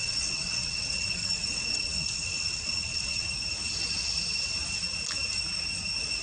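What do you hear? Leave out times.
Steady, high-pitched drone of an insect chorus holding a few fixed pitches.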